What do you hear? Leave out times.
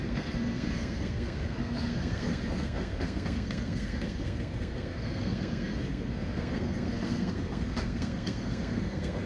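Freight train's covered hopper cars rolling past: a steady rumble of steel wheels on rail, with clickety-clack over the rail joints.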